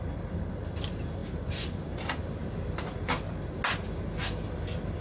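Cooking oil heating in a frying pan over a gas flame, giving scattered small crackles and pops, with one sharp pop about halfway through.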